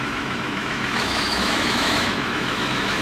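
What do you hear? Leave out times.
John Deere 9420 tractor's six-cylinder diesel engine, just started, settling into a steady idle.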